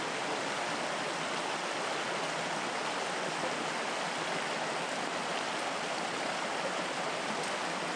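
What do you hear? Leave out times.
Shallow, rocky mountain creek rushing over stones in a steady, loud flow of water.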